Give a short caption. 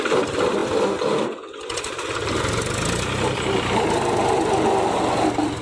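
Mahindra 275 DI tractor's three-cylinder diesel engine running while pulling a fully loaded trolley, its pitch rising and falling with the revs.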